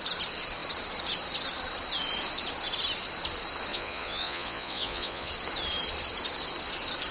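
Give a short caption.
African dusky flycatcher calling.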